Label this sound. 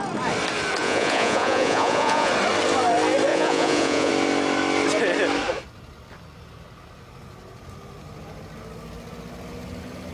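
truck engine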